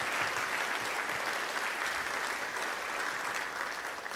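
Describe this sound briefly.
Congregation applauding steadily.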